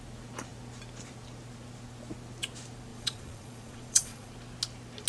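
Sharp, sparse clicks and ticks from a plastic Coca-Cola bottle being handled and its cap screwed back on, the loudest a little past three and a half seconds in. A faint steady low hum runs underneath.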